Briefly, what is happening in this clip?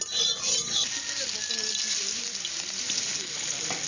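Slices of pumpkin frying in hot mustard oil in an aluminium kadai.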